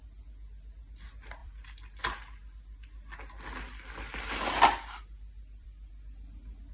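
3D-printed plastic clamshell grab bucket at work on a pile of loose granules: a few light clicks and a knock as it comes down, then its jaws closing through the pile with a rising scraping rustle for about a second and a half that ends in a sharp plastic clack a little after four and a half seconds in.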